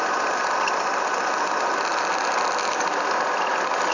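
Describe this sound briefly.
Radio-controlled car driving over packed dirt, heard from its onboard camera: a loud, steady whir of motor and gears with scattered small ticks.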